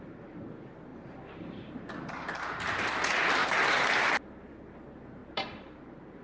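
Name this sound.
snooker balls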